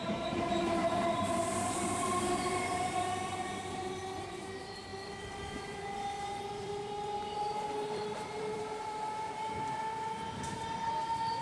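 Electric multiple unit local train pulling out and accelerating away. Its traction motors whine in several tones that climb slowly in pitch over running rumble, with a brief hiss about one and a half seconds in.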